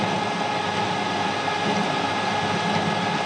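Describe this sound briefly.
Harrison M300 metal lathe running at 540 RPM while a Glanze indexable carbide turning tool takes a cut along a mild steel shaft: a steady machine noise with a high tone held through the cut.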